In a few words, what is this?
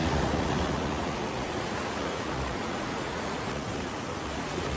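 ocean waves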